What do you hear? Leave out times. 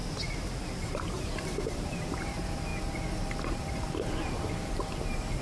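Elephants drinking at a waterhole.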